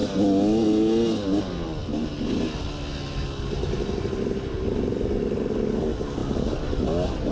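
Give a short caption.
KTM 300 two-stroke dirt bike engine revving hard under riding, its pitch swinging up and down with the throttle and climbing again several times.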